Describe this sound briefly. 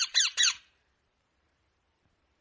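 Rose-ringed parakeet screeching.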